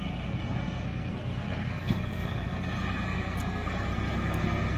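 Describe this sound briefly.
Diesel engine of a John Deere tractor hauling two trailers loaded with sugarcane, running steadily as it approaches.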